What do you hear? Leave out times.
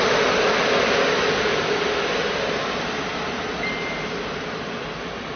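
An EP07 electric locomotive hauling PKP Intercity passenger coaches passes along the platform.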